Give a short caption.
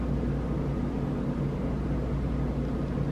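Steady low hum of room tone.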